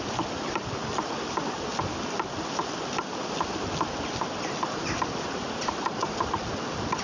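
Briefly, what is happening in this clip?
Chef's knife slicing a red onion very thinly on a wooden chopping board.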